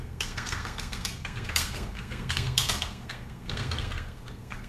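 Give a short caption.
Typing on a computer keyboard.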